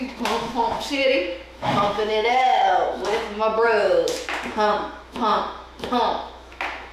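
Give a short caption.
Two people's voices talking and singing-like vocalising, indistinct, with scattered short taps and claps.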